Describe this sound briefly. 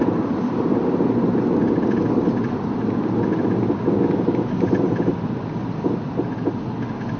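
Steady engine and road noise heard inside the cabin of a Mini towing an Airstream travel trailer.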